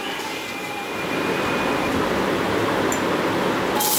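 Whole spices frying in hot oil in an aluminium pressure cooker on a gas burner: a steady, low sizzle and hiss while the tempering cooks.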